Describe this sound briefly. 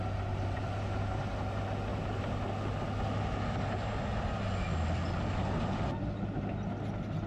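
Diesel engine of heavy earthmoving machinery running steadily, with a constant low drone.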